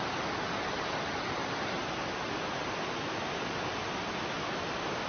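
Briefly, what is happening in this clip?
Floodwater rushing and churning across a flooded station concourse: a loud, steady rush of water.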